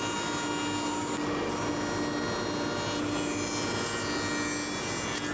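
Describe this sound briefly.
H1763 spindle moulder running with a straight cutter.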